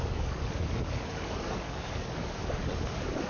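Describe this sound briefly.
Wind buffeting the microphone and water rushing along the hulls of a Hobie Tiger F18 catamaran under sail, with a faint steady hum underneath.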